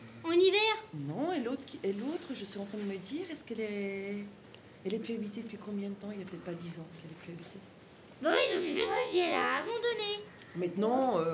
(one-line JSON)
{"title": "Randonnai, France - Etoile du Perche maison forestière", "date": "2014-02-13 15:45:00", "description": "Discussion sur la maison forestière de l'étoile du Perche, Zoom H6", "latitude": "48.62", "longitude": "0.65", "altitude": "302", "timezone": "Europe/Paris"}